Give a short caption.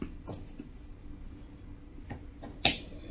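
A few faint taps and clicks of a small stack of playing cards being cut by hand.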